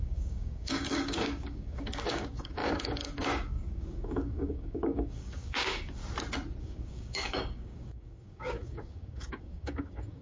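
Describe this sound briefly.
Metal clinking and scraping in several short bursts as a four-jaw scroll chuck is unscrewed from the lathe's threaded headstock spindle and set down on the bench.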